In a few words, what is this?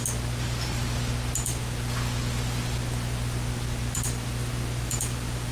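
computer mouse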